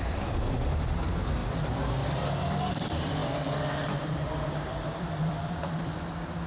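Bicycle riding on asphalt, heard from a low bike-mounted action camera: rumbling wind and road noise with a steady hum, and a few sharp, light rattling clicks about halfway through.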